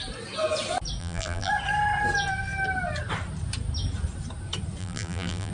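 A rooster crowing once, a single long call of about two seconds starting about a second in, followed by a few sharp clicks.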